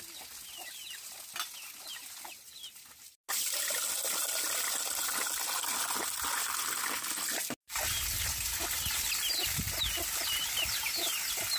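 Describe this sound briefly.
Chickens clucking with short high chirps, in several short clips.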